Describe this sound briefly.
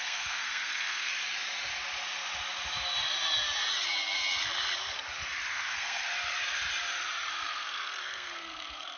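Corded angle grinder cutting through the steel wires of a welded-wire hog panel. It comes in several louder, harsher stretches as the disc bites into the wire, with the motor's pitch sagging under load and recovering between cuts.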